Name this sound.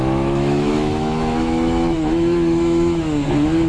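motorcycle engine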